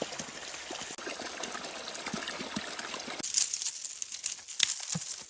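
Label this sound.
running water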